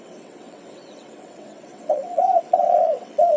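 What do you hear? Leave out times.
Spotted dove cooing.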